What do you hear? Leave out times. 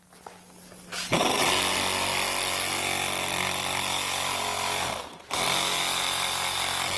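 Cordless one-handed reciprocating saw cutting through a plastic motorcycle saddlebag lid, its blade guided along a cutting template.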